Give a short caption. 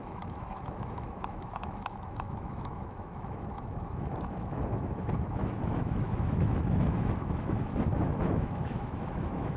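City-bike ride heard through a handlebar-mounted action camera's microphone.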